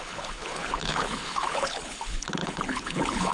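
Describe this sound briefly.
Kayak paddling: a double-bladed paddle dipping into calm lake water and pulling through it, with splashes and drips.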